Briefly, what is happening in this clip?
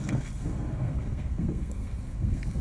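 An engine running with a steady low rumble.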